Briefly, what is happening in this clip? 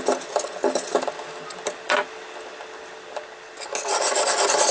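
Sharpening stone on a fixed-angle knife sharpener's guide rod rasping back and forth along a steel knife edge in rapid strokes.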